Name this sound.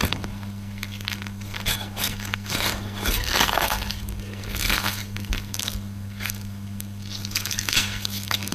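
snack packet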